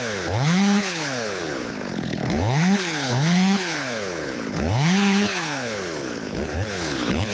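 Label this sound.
chainsaw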